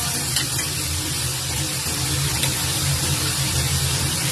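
Vegetables sizzling as they are stir-fried in woks over gas burners, a steady hiss over a low hum, with a couple of light clicks of a metal ladle against a wok.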